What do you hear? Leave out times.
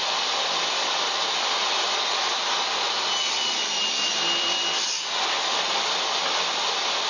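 A few light clicks.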